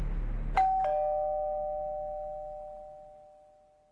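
Two-tone ding-dong doorbell chime: a high note, then a lower one a moment later, both ringing out and fading away over about three seconds.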